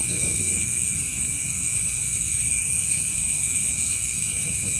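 Crickets and other night insects calling steadily: a fast pulsing trill and a higher continuous buzz, over a low rumble.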